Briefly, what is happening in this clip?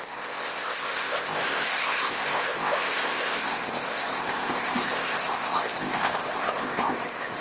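Outdoor street ambience.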